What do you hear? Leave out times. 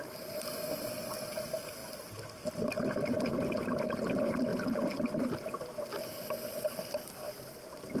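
Scuba diver breathing through a regulator underwater.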